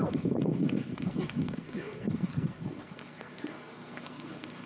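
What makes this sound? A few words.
voices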